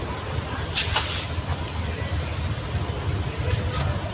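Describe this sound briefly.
A steady, high-pitched insect trill.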